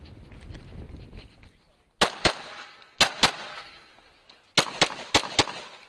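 Semi-automatic pistol firing eight shots in four quick pairs, starting about two seconds in, the two shots of each pair about a quarter second apart.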